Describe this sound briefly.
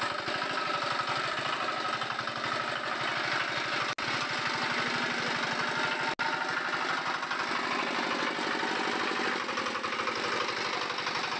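Small single-cylinder engine of a walk-behind power weeder running steadily under load, with a fast, even knocking beat as the tines work the soil. Its sound drops out for an instant a few times.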